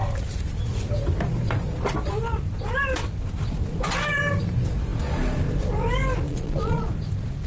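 Domestic cats mating: a cat gives several short yowling meows, each rising and falling in pitch, starting about two seconds in. The loudest comes about three and a half seconds in and the last near seven seconds.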